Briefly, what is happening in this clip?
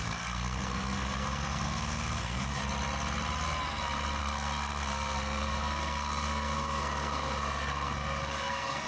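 Farm tractor's diesel engine running steadily under load while working the ground.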